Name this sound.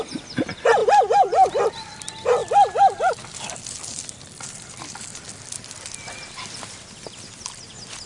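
dog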